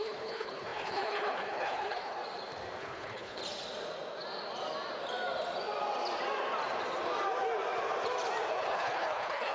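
Basketball dribbled on a hardwood court, with short squeaks of shoes and the voices of players and spectators, all echoing in a large sports hall.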